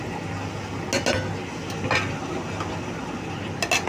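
Sliced tomatoes and green chillies tipped from a steel plate into a steel mixer-grinder jar, with a few light metal-on-metal clinks about a second and two seconds in. Near the end comes a quick run of clinks as fried onions are tipped in from a steel bowl.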